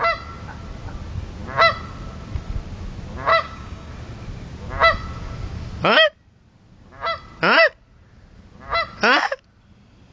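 A goose honking every second and a half or so, answered from about halfway through by a person's loud imitation honks, each a rising "huh?". The two call back and forth. A steady low noise sits under the first half.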